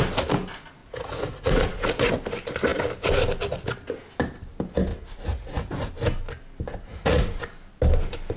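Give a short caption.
Utility knife cutting through drywall: irregular rasping strokes of the blade through the gypsum and paper facing, with short pauses between bursts of cuts.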